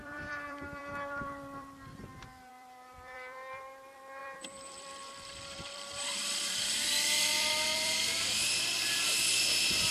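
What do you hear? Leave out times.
Thunder Tiger September Fury RC model airplane's motor and propeller running on the ground, a steady tone that dips in pitch and rises again.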